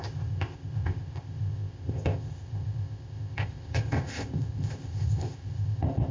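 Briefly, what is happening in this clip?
Small objects being handled and set down, with light knocks and clicks.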